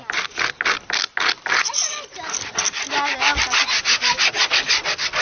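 A hand tool worked quickly back and forth on a rough wooden board, giving a rasping, sawing sound of about six even strokes a second.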